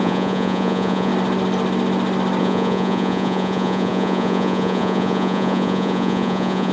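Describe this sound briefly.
A 70-year-old 8 mm film projector running: a steady motor and fan hum, unchanging in level.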